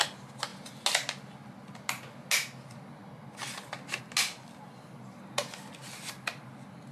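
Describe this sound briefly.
Sharp plastic clicks and taps from handling a Carrier air-conditioner remote control while batteries are seated in its compartment and the battery cover is fitted back on. The clicks come scattered.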